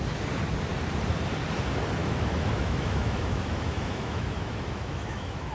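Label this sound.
ocean surf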